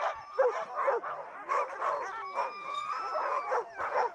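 A pack of harnessed sled dogs barking, yipping and howling all at once, a dense overlapping chorus of short calls with a longer drawn-out howl in the middle: the excited racket of a team eager to start running.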